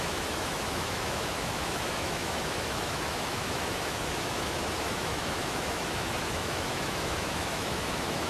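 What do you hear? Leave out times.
Steady, unbroken rushing roar of a large waterfall, an even wash of noise with no changes.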